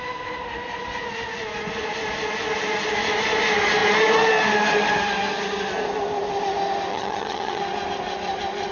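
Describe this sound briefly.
Electric drive of an RC catamaran speedboat running on the water, a high whine whose pitch steps up with the throttle.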